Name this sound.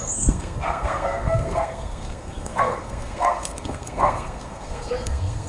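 dog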